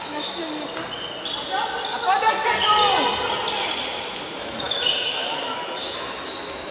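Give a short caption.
Handball bouncing on a sports-hall floor among players' calls and shouts.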